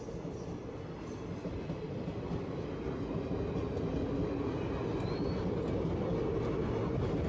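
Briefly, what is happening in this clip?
Indian Railways passenger train passing at speed, its coach wheels clattering rapidly over the rail joints.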